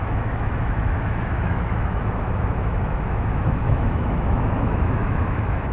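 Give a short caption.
Steady outdoor urban background noise: a low rumble of distant traffic with a constant hiss.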